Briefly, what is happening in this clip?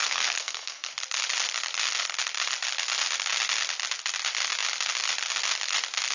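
SP22502 'Snowflake Silver Willow' ground fountain firework burning.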